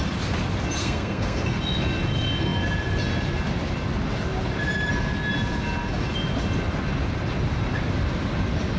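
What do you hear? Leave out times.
Freight train of tank cars and a covered hopper rolling past: a steady rumble of wheels on rail. Short high-pitched wheel squeals come now and then, with a few brief clanks.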